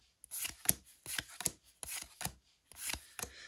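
Pokémon trading cards being flipped through in the hand, each card sliding off the stack with a quick swish and a crisp snap, repeated several times.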